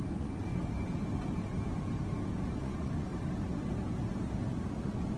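Steady airliner cabin noise during the descent to land: engine and rushing-air noise, deep and even, with a faint thin high whine for a couple of seconds near the start.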